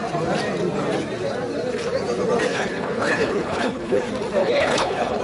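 Crowd chatter at a busy market: many voices talking over one another, with a brief sharp sound about four and a half seconds in.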